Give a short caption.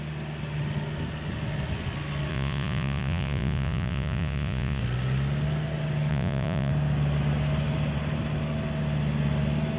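Kubota L5018 tractor's diesel engine running steadily while it drives a rear rotary tiller through paddy soil.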